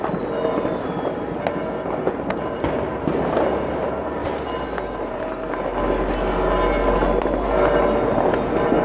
Moabit, Berlin, Germany - Silvester 2012
The bridge was filled with people who gathered together to start their firework to greet the new year 2013. To protect the recording device 'H1' from wind and very loud explosions i had to wrap it in felt. So, sound my be damped a little (more).